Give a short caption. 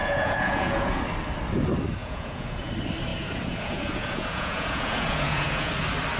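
Passing vehicle noise on a city street.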